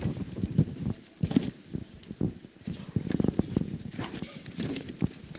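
Handheld microphone handling noise: quiet, irregular knocks and rustles, with faint voices in the background.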